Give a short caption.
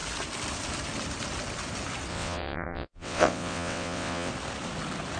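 Skateboard clacks on pavement, tail pops and landings.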